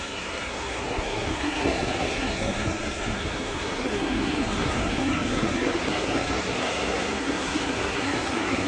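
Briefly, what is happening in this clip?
Freight train of tank wagons rolling past on the rails.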